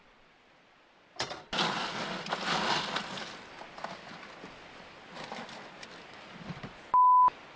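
Metal clattering for a couple of seconds as a frying pan is set down on a camp stove, with a few sharp clicks and lighter knocks after. Near the end comes a short, loud, steady censor beep.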